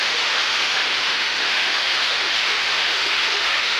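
Studio audience applauding, with laughter mixed in, as a steady, even wash of clapping.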